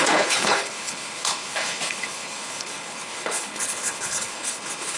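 Handling of a removed sheet-metal equipment cover: a few loud scraping rustles in the first second and a sharp click about one and a half seconds in. Then faint scratching as the inside of the cover is marked, so that the matching top and bottom covers can be told apart.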